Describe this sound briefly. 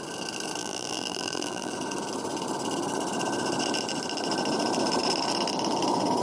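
Regner "Konrad" 0-4-0T live-steam garden-railway locomotive running past with its rake of open feldbahn wagons. A steady hissing, rapidly beating exhaust and wheel noise grows louder as it comes close and goes by.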